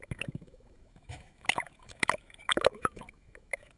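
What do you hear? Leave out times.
Underwater sound picked up by a diver's camera beneath the surface: water noise with scattered sharp clicks and knocks.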